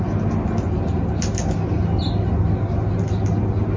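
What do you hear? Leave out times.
Amazon parrot eating dried fruit: scattered small beak clicks and crunches, with a few short high chirps, over a steady low hum.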